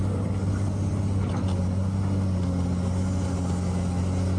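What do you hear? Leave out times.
Caterpillar 385C hydraulic excavator working in rock: its diesel engine runs with a steady drone that rises and falls slightly with load, over crunching and scraping of rock and dirt in the bucket.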